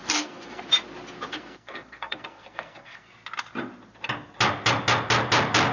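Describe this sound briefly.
Wire-feed (MIG) welder tack-welding sheet-steel floor panels.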